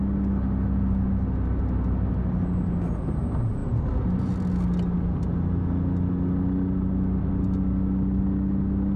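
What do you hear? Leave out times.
BMW Z4 Clubsport's engine heard from inside the cabin at track speed.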